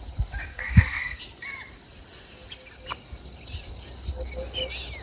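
Steady high insect drone in grass, with a few short chirping calls and a couple of soft thumps from handling the woven basket.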